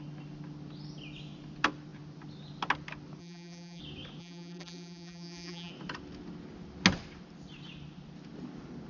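Sharp clicks and snaps of a screwdriver working the plastic-mounted metal retaining clips of a truck grille, a few in all with a double click about three seconds in and the loudest near seven seconds, while birds chirp in the background.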